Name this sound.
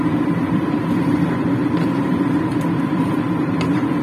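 kitchen hum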